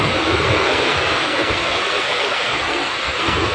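Ocean surf washing against rocks, a steady rush of water, with wind gusting on the microphone in low rumbles.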